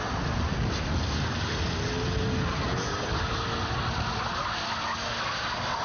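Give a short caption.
A hatchback car's engine revving up and down as it is manoeuvred hard around a tight cone course.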